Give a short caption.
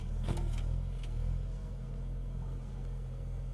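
JCB backhoe loader's diesel engine running steadily while the rear backhoe digs, with a few sharp knocks.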